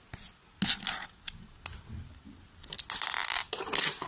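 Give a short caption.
Plastic Lego Technic differential parts, the housing and small bevel gears, clicking and scraping as they are handled and fitted together by hand. Scattered small clicks.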